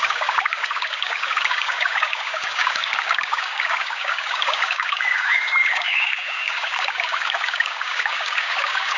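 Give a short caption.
A shallow stream running over rocks, with a steady babbling rush of water.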